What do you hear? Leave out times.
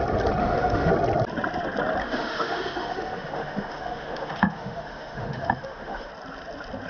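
Underwater sound picked up by a diver's camera: a steady rush of water with gurgling bubbles and a few light knocks.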